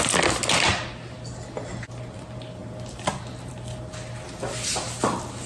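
A stainless steel mixing bowl and wooden spoon clinking and scraping for about the first second. Then mostly quiet, with a faint steady hum and a couple of soft knocks as the bowl is handled.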